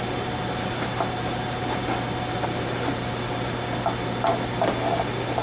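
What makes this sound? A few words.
computer mouse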